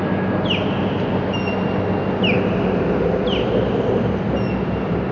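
A boat engine runs steadily under way, with a low hum over a wash of noise. A short, high, falling chirp repeats about once a second.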